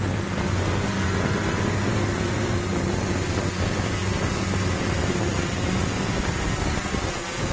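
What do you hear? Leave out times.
DJI F550 hexacopter's six electric motors and propellers buzzing in a close hover and descent, with a low steady hum and a thin high whine.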